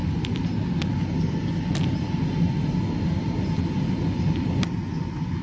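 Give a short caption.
Jet airliner cabin noise heard at a window seat during the climb after take-off: a steady, loud low rumble of engines and airflow with a faint steady high whine.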